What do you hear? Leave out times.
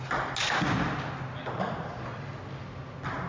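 Celluloid-style table tennis ball ticking sharply off the table and bats in irregular clicks.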